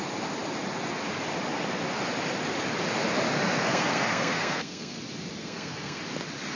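Surf breaking and washing up a sandy beach, a steady rushing that swells over the first four seconds, with wind buffeting the microphone. The level drops suddenly about five seconds in, then builds again.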